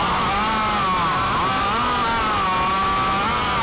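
Two racing hot saws, custom chainsaws with large two-stroke engines, running flat out as they cut through logs. A loud continuous high-revving whine with pitch that wavers and dips briefly a couple of times.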